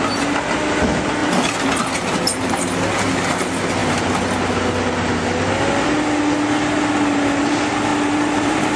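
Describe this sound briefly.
Heavy demolition machine running steadily.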